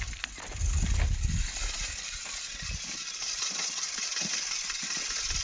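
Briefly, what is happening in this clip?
Hand-cranked cyclone bag seeder whirring as it broadcasts wheat seed, a steady hiss, over light footsteps on tilled soil. A few low rumbles come and go.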